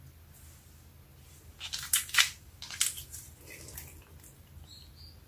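Hands squeezing and pressing a lump of pearly green slime: a cluster of sharp crackles and pops about one and a half seconds in, over roughly a second and a half, then fainter squishes.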